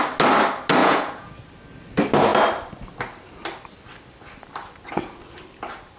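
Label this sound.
hammer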